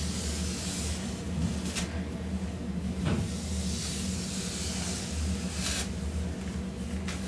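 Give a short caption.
A comb drawn again and again through long hair close to the microphone, each stroke a short rustling hiss, with a steady low hum underneath.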